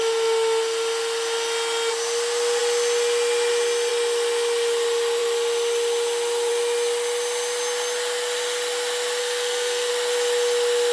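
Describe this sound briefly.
Compact router running at full speed in a 3D router duplicator, its bit cutting a curved radius into a wooden block, giving a loud, steady high whine.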